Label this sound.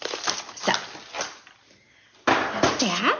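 plastic bag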